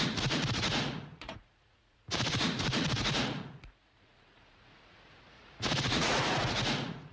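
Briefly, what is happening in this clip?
Old war-film soundtrack.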